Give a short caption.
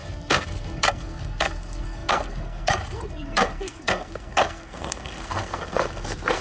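A metal shovel blade chopping down into the ice of a water hole in a frozen river, breaking up the ice crust that has formed over the opening.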